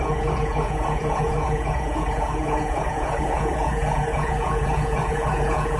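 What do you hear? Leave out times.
A tow truck's engine runs steadily with a low hum.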